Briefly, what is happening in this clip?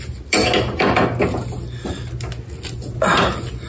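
Metal wrenches clinking and scraping on the tie rod nut at a lawn tractor's front spindle, in a few short irregular bursts.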